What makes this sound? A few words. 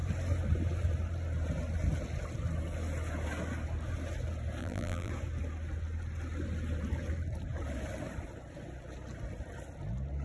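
boat motor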